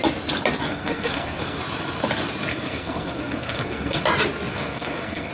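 Scattered light clinks and taps of a metal spoon against ceramic bowls and plates, with soft handling of food, coming in two brief clusters.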